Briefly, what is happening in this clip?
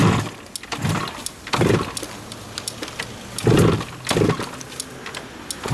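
Kawasaki Mach III 500SS H1C's air-cooled two-stroke triple being kick-started.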